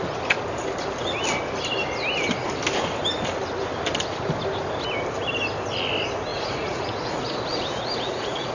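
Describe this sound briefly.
Woodland ambience with a steady background hiss and birds chirping on and off throughout, broken by a few sharp clicks and knocks from handling the wooden bed frame and its straps.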